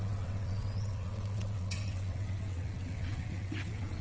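Steady low hum throughout, with a faint short bird chirp about a second in.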